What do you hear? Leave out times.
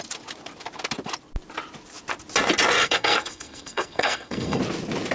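Metal hand tools and parts clinking and clattering as they are picked up and set down during a workshop tidy-up: irregular clinks and knocks.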